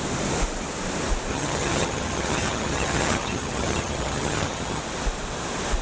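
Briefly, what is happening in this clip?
Ocean surf breaking and washing up a sandy beach, with wind buffeting the microphone.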